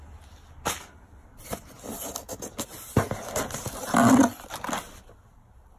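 Candy packets and a small cardboard candy box rustling and crinkling as they are handled inside a cardboard shipping box. A few sharp clicks come near the start and about a second in. About four seconds in there is a louder rustle and scrape as a box is pulled out, and the handling stops about five seconds in.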